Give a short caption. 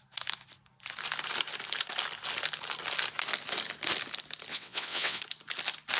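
Thin clear plastic bags crinkling in the hands.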